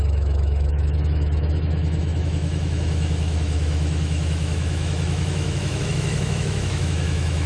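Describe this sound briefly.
Off-road 4x4's engine running steadily at low revs with a deep note, easing off briefly a few times.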